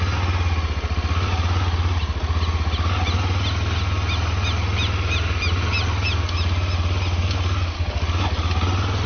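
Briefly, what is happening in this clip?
Small motorcycle engine running steadily at low speed as the bike rolls across a pasture.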